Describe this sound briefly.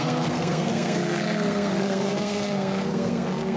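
Several autocross race cars running hard on a dirt track, their engines revving up and dropping back again and again through gear changes and corners, with more than one engine heard at once.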